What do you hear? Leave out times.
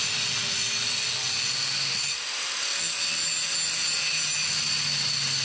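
Electric angle grinder's disc grinding through a bus seat's floor-mounting bolt, running continuously under load; its pitch sags and recovers as the disc bites, with several brief dips.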